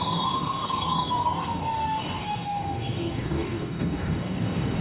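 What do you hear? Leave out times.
City traffic heard from inside a moving bus.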